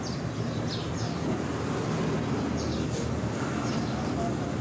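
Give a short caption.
Street ambience: steady background noise of a town street.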